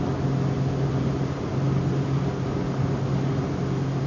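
Boat motor running steadily at cruising speed, a low even drone under a constant rushing noise as the boat moves along the water.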